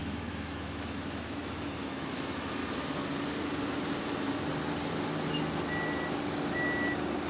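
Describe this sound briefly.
Tracked hydraulic excavator's diesel engine running steadily.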